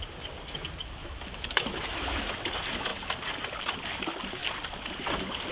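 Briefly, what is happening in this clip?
Sea water splashing and crackling as the foils of a human-powered hydrofoil, pumped by the rider bouncing on it, slap and cut through the surface.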